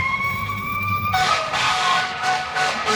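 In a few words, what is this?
fire engine siren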